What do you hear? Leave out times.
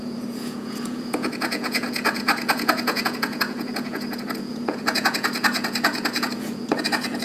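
An instant lottery scratch-off ticket being scratched, its coating scraped off in several spells of quick rapid strokes separated by short pauses.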